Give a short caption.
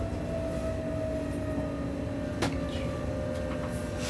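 Inside the cab of an ÖBB class 1016 (Siemens Taurus) electric locomotive on the move: a low steady rumble of the running gear, with whining tones from the drive that slide slowly down in pitch, and scattered sharp clicks.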